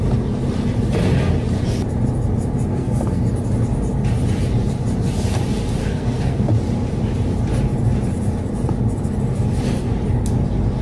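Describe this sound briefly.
Pen writing and paper rustling at a desk: scattered soft scratches and clicks.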